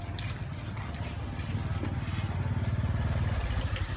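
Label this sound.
motorcycle engine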